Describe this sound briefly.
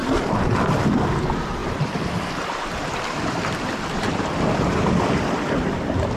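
Wind buffeting the microphone over the wash of sea water around a small boat, with a few brief bumps early on.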